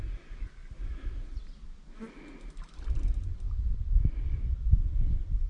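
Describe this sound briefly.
Wind buffeting the microphone in gusts, a low rumble that comes and goes.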